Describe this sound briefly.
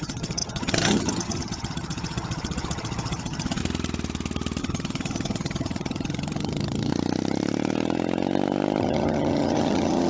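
2005 Triumph Thruxton's parallel-twin engine through a one-off TT exhaust with Lossa Mini reverse-cone silencers.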